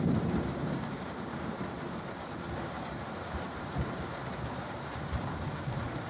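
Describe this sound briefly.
Steady rain falling.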